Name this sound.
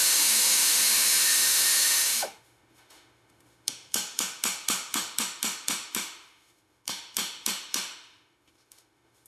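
drill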